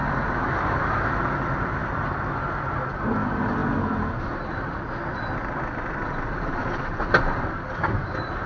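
Truck cab interior noise: the engine and road noise run as a steady rumble while the truck rolls along in traffic. Two sharp clicks or knocks come about two-thirds of the way through.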